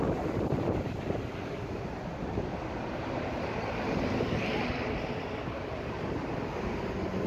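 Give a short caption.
Busy city road traffic: engines of buses, coaches and cars running close by over a steady rush of tyres on tarmac.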